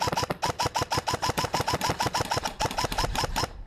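Airsoft rifle firing one long full-auto burst, an even rattle of about nine shots a second that stops abruptly near the end.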